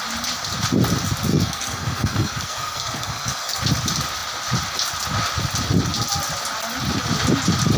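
Rain falling steadily with gusty wind, the wind buffeting the microphone in irregular low rumbles.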